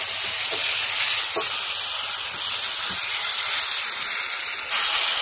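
Chicken pieces frying in hot oil in a nonstick kadhai: a steady sizzle, with a few soft knocks of a plastic spoon stirring.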